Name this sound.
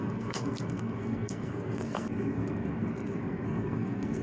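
metal parts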